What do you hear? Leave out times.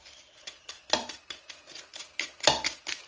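Wooden spoon tapping and scraping chopped coriander and green onion off a plate into a pot: a run of irregular light clicks and scrapes.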